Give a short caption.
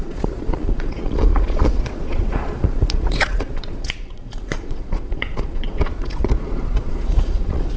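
Close-miked biting and chewing of a fruit-shaped dessert, with irregular crisp clicks and wet mouth sounds.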